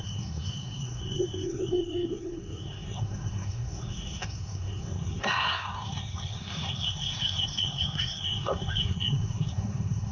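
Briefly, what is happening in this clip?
Insects trilling in one steady, unbroken high tone.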